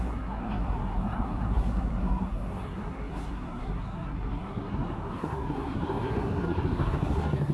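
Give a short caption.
Road traffic passing at a city intersection: a steady low rumble.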